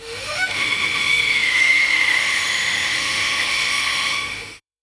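Bandsaw running and cutting a hardwood strip: a steady motor hum under the hiss of the blade through the wood, with a short rising tone just after it starts. The sound stops abruptly near the end.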